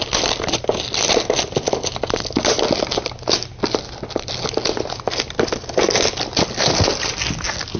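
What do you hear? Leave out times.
Packaging being unwrapped by hand: a quiet start.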